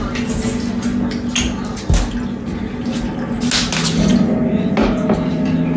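Eating noodle soup: a few sharp clinks of spoons and chopsticks against ceramic bowls, spaced a second or more apart, over a steady low hum.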